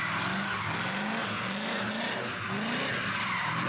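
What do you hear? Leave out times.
Drift car being driven sideways.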